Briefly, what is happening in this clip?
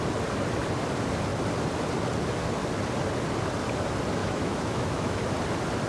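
Steady rush of water pouring over a low weir and running through a shallow, rocky river.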